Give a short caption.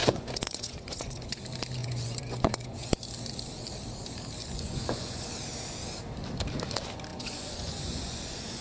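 Aerosol spray paint cans hissing as paint is sprayed onto poster board in long passes.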